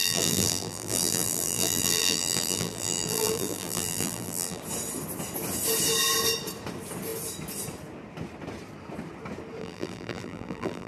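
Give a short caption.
Steel wheels of a railroad train's cars squealing against the rails: a loud, high-pitched squeal of several steady tones over the rolling rumble.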